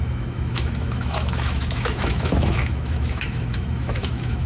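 Foil-faced butyl sound-deadener sheets (Noico 80 mil) and their cardboard packaging being handled and lifted out of the box: crinkling and crackling from about half a second in, with one thump about halfway through.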